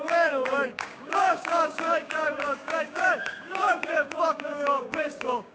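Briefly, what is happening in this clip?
Football supporters chanting in unison to rhythmic hand claps.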